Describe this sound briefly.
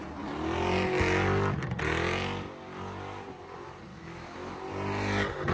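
Ford Mustang doing a burnout in circles: the engine revs high and drops back again and again over the spinning, smoking rear tires.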